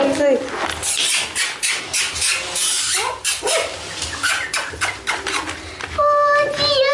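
Beagle puppies about three weeks old whining. A short falling whine comes at the start, then a run of light clicks and crackles from paws on newspaper, then a long high whine near the end.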